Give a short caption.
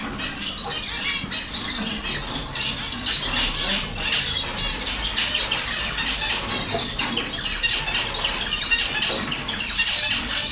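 Society finches (Bengalese finches) chirping and calling.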